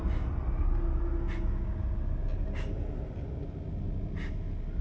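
A steady low rumble with a faint hum, broken by a few faint, short clicks at uneven intervals.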